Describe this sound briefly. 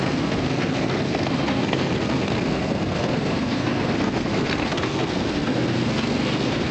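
Harley-Davidson Iron 883 Sportster's air-cooled V-twin running through a Vance & Hines exhaust at a steady cruise of about 45 mph, speed creeping up slightly, with wind rush on the microphone.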